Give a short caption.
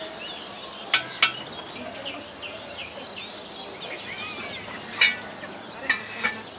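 A metal ladle clinks sharply several times against a steel cooking pot and a plate as curry is spooned out, with a few brief rings. Many small birds chirp steadily in the background.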